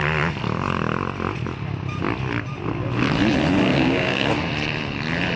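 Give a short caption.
Off-road dirt bike engine revving, its pitch rising and falling as the rider works the throttle and shifts on a dirt cross-country track.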